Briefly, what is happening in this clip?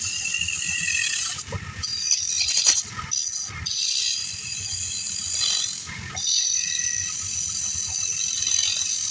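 Turning gouge cutting a wooden bowl blank spinning on a lathe: a rough, rattling scrape of the tool biting into the wood and throwing off shavings.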